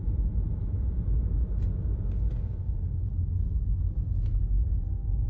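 Steady low rumble of a car driving on a road, heard from inside the cabin.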